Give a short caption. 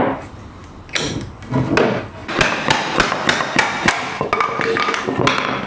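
Mallet blows knocking the solid oak face trim off an oak-veneered MDF shelf.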